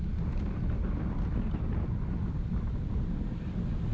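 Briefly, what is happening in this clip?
Wind buffeting a vehicle-mounted action camera's microphone, mixed with engine and tyre noise at road speed: a loud, steady low rumble.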